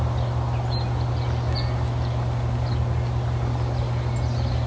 Soundscapes > Nature
Rich morning, soundscape 04/14/2023
farm, morning, ambience